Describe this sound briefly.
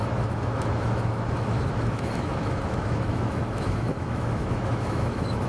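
Car engine running, heard from inside the vehicle.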